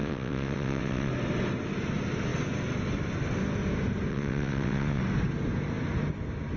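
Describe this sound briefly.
Case IH STX 620 Quadtrac tracked tractor's diesel engine running steadily under load as it pulls a six-furrow plough.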